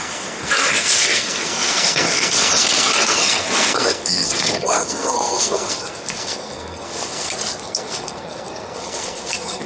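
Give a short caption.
Wire cutters snipping through HVAC control wires with sharp clicks, among rustling and knocking as the wires and cutters are handled.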